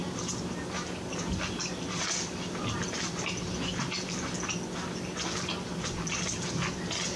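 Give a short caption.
Close-up chewing and wet mouth smacks of a person eating a shrimp salad with lettuce, made up of many short clicks and squelches.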